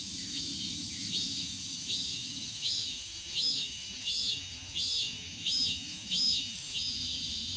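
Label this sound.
insects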